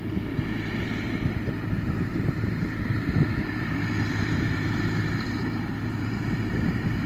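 Distant tractor engine running steadily as the tractor drives across a sandy field, with wind buffeting the microphone.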